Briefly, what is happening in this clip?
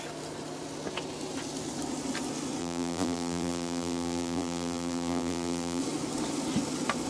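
Eggs frying in a skillet with bacon grease.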